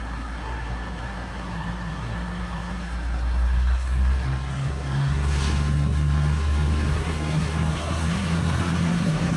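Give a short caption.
Class 222 Meridian diesel multiple unit's underfloor Cummins diesel engines running steadily at the platform.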